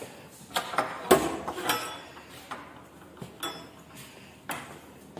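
A string of sharp metallic clicks and knocks, the loudest about a second in, from the metal latch and bolt of a wooden door being worked and the door swung open.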